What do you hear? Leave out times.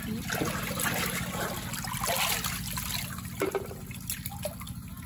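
Shallow muddy water splashing and trickling as it is stirred while feeling for freshwater clams.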